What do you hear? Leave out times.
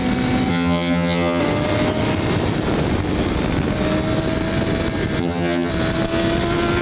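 BMW HP4's inline-four engine heard from an onboard camera under a constant rush of wind.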